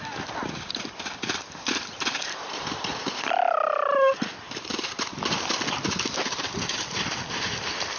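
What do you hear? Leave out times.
Pony's hoofbeats on a sand arena as it canters and jumps loose, irregular dull knocks throughout.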